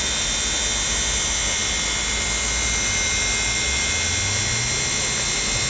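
Steady electrical hum and hiss with a thin high whine. A faint low drone rises slowly in pitch over the second half.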